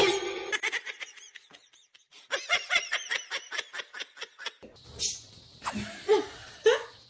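A person laughing, with a rapid run of short ha-ha pulses for about two seconds near the middle and scattered laughs around it.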